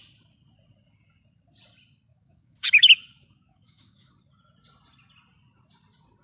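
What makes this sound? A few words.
bulbul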